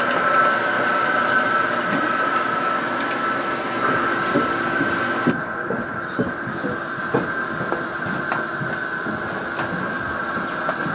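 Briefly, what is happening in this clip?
Model trains running on a layout: a steady mechanical whine and rumble of motors and wheels on track, with scattered light clicks in the later part.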